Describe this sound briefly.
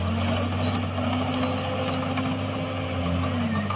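Heavy diesel earthmoving machinery running steadily.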